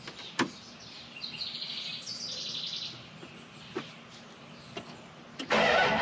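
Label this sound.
truck engine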